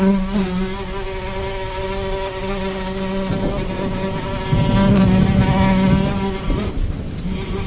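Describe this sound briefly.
A fly buzzing in flight, a wavering drone with many overtones.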